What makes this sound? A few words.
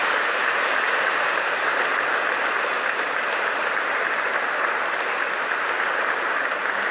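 applause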